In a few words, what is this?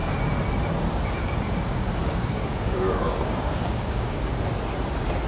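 animal chirps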